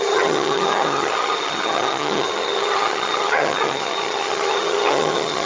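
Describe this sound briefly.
Hoover upright vacuum cleaner running with a steady whine, while a border collie playing at it with a ball gives three short barks.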